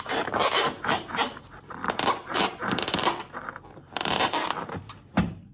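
Hand squeezing and rubbing an inflated latex balloon: a run of short, irregular rubbery scrapes, with two sharper knocks near the end.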